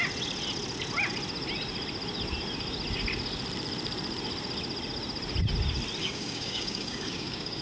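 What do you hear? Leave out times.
Wild bird calls, many short chirps and some honking calls, over a steady high insect drone, with a few low thumps.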